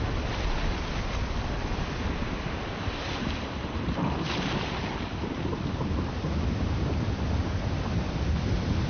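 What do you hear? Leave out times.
Thunderstorm recording: a steady rush of rain with low thunder rumbling.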